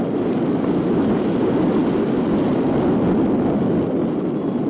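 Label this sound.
wind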